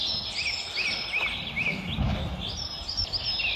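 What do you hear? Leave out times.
Small birds singing, faint runs of short, quickly falling whistled notes repeated over and over.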